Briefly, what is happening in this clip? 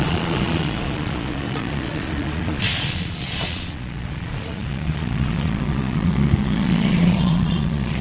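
City bus engine running steadily while a bus is parked.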